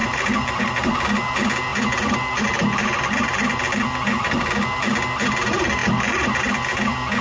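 Shapeoko XXL CNC stepper motors driving a JTECH 4.2 W laser head back and forth while raster-engraving at 60 inches per minute. A steady machine whine carries a low buzz that pulses about three times a second.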